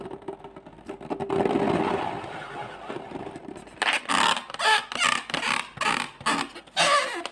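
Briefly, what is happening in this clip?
A rubber balloon being squeezed and rubbed in the hands.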